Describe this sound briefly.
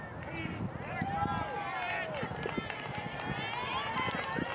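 Many overlapping voices calling out and chattering, mostly high-pitched, from players and spectators at a softball game; no single voice stands out.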